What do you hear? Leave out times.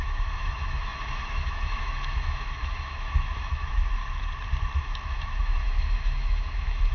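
Wind buffeting an action camera's microphone during a tandem parachute descent under an open canopy.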